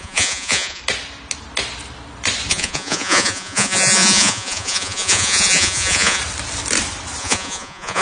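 Plastic protective film on a car body crackling and clicking in sharp, irregular snaps as fingers pick at and lift its edge. Near the end it turns into a louder rasping tear as the film starts to peel away from the paint.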